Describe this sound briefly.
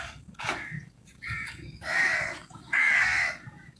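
Crows cawing over and over, in short runs of two or three caws spread through the whole stretch. There are a few faint clicks in between.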